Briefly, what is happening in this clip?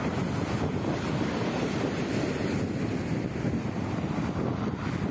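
Black Sea surf breaking and washing up over a pebble beach in repeated swells, with wind buffeting the microphone.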